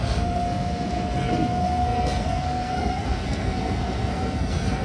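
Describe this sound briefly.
Seibu 6000 series electric train running, heard from inside the car: a steady rumble of wheels on rail, with the Hitachi GTO-VVVF traction motor whine slowly rising in pitch.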